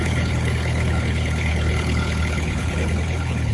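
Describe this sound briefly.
Propane-fuelled engine of a Cat T40B forklift running, its speed rising and falling as the forklift is driven and manoeuvred.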